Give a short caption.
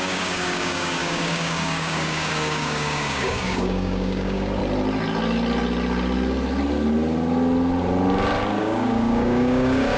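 Toyota 4A-GE 1.6-litre twin-cam four-cylinder breathing through individual throttle bodies and short velocity stacks, run on a chassis dyno.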